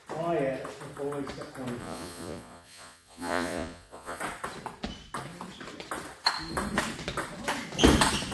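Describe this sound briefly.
Table tennis rally: the ball clicks sharply off the paddles and table in quick, irregular series of hits, with short pauses between points.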